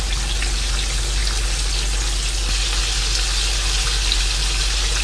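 Cornstarch-coated Japanese tofu deep-frying in hot oil in a wok: a steady sizzle full of fine crackling pops, over a constant low hum.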